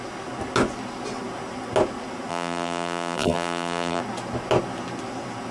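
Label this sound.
wax carving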